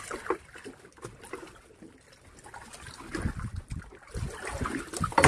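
Water splashing and trickling around a small boat, with irregular knocks and clatter and a louder thump or splash near the end.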